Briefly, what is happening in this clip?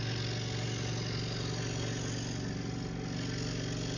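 Scroll saw running at speed with a steady hum and fast, even chatter of the reciprocating blade as it cuts a thin wooden board along a script-letter pattern.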